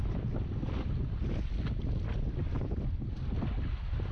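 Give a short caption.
Steady low wind rumble buffeting the microphone on open sea, with waves washing around a small boat.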